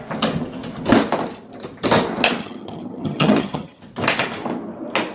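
Foosball play: the ball clacks against the plastic players and the table walls while the rods knock, giving a run of irregular sharp clacks. The loudest comes about a second in.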